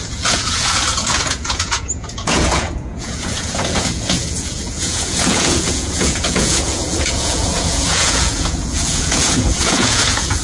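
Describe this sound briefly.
Dry cut grass and weeds rustling and crackling as they are gathered up by hand and stuffed into a plastic bag, with irregular crinkles and light knocks.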